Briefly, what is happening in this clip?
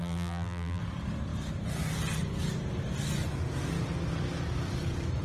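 Dirt-track bomber-class stock cars racing laps, their engines revving up and down as they go through the turns and down the straights.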